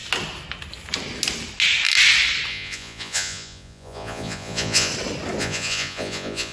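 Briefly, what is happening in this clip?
Handling noise from tools and wiring on a utility vehicle's plastic panel: clicks, taps and light knocks.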